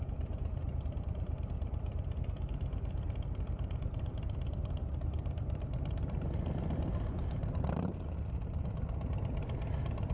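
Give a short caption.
Suzuki Boulevard M50's V-twin engine running steadily with a low rumble.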